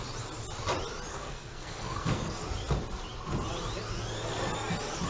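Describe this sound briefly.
Several electric RC stadium trucks racing: high-pitched motor whines rise and fall as they speed up and slow down, with a few short knocks of the trucks landing or hitting the track, over a steady low hum.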